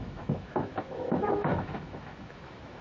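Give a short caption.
A horse's hooves knocking on a trailer loading ramp as it steps down off it.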